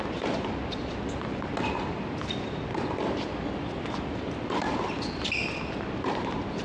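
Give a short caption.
Tennis warm-up rally on a hard court.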